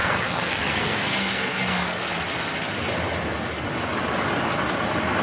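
Heavy semi-truck running with a steady engine noise, with two short hisses of its air brakes about a second in.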